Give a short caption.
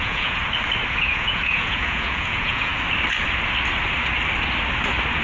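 Steady outdoor background hiss with a low rumble underneath and a few faint short high chirps.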